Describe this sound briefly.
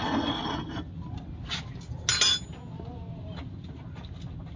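Kitchenware being handled.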